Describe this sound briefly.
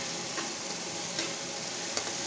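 Chopped onions and diced tomatoes sizzling in oil in a non-stick kadai while a metal spoon stirs them, with scattered clicks and scrapes of the spoon against the pan.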